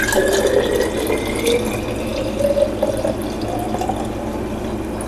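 Milky lactic acid bacteria (LAB) serum poured in a steady stream from a plastic bowl into a glass bottle. The pitch of the filling rises as the bottle fills.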